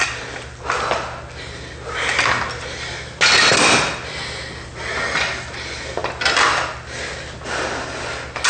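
Metal adjustable dumbbells knocking and clanking as they are set down on the floor and picked up again during clean and presses: a scatter of short knocks, with one louder clank about three seconds in.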